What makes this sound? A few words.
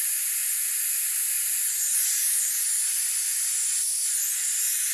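compressed air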